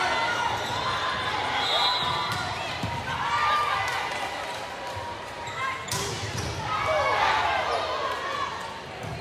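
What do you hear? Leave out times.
Volleyball game sounds in a gym: the referee's whistle blows short blasts several times, the ball is struck with sharp smacks, and players and spectators call out and cheer over steady crowd chatter.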